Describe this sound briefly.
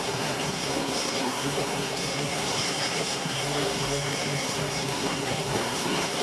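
Twin turboprop engines of a Grumman E-2 Hawkeye running steadily, a loud propeller drone with a whine on top, as it taxis to the catapult and launches from the carrier deck.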